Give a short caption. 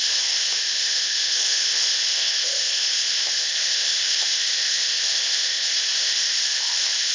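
A steady, unbroken high-pitched hiss at an even level, with faint short chirps now and then beneath it.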